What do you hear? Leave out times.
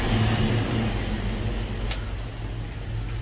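A road vehicle passing by.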